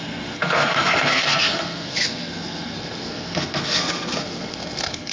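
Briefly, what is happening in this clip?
Handling noises as sewn fabric pieces and thread are moved about on a table: short rustles and small clicks and taps at irregular moments, over a faint steady hum.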